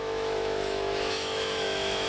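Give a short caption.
Bench polisher running with a cloth buffing wheel: a steady motor hum under the hiss of small metal parts being pressed against the spinning wheel.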